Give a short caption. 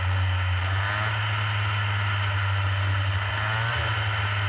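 Rotax Mini Max 125 cc two-stroke kart engine running hard on track, its revs repeatedly climbing and dropping as it accelerates and lifts.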